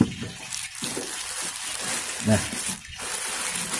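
Plastic packaging crinkling and rustling as hands tear open a plastic courier mailer and the thin black plastic bag inside, with a sharp crackle just after the start.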